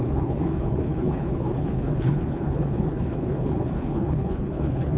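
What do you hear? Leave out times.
Airliner cabin noise at cruise, heard inside the cabin: a steady, even low rumble and rush of engine and airflow noise.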